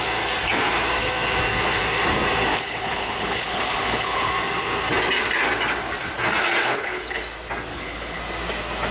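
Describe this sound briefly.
Hitachi crawler excavator's diesel engine running under load while its bucket digs out and pushes over an oil palm.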